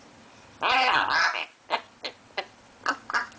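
African grey parrot giving a short two-part call about half a second in, followed by a run of about six sharp clicks.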